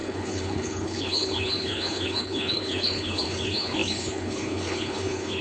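A bird calling a rapid run of short, high chirps, about three a second, starting about a second in, over a faint steady low hum.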